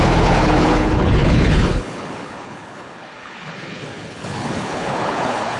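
A heavy military truck's engine running low and steady as it drives off a landing craft's ramp, fading and cutting off abruptly about two seconds in. Then a quieter wash of wind and water noise follows, swelling slightly near the end.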